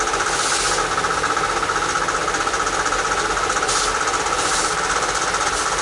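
Steady machine hum with a fast, fine flutter, and a few short rustles of cotton fabric strips being smoothed by hand on a cutting mat, about half a second in and again around three and a half to four and a half seconds in.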